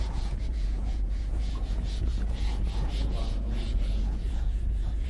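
Whiteboard eraser wiped back and forth across a whiteboard, a quick run of scrubbing strokes about three a second, clearing the board.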